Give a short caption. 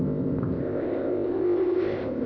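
Car engines running.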